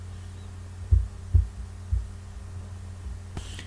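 Steady low electrical hum on the recording, with three dull low thumps in the first half, like bumps against the desk or microphone, and a brief sharper noise near the end.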